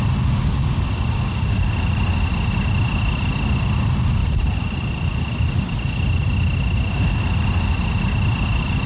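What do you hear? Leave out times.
Outdoor insect chorus, crickets trilling in a steady high-pitched tone.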